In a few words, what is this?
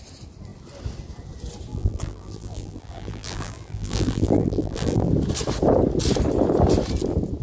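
footsteps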